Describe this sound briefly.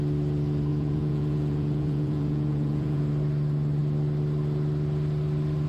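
Motorboat engine running at steady towing speed, a loud drone mixed with rushing wake water.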